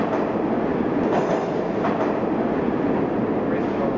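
Subway train running, a loud steady rumble of wheels on rails.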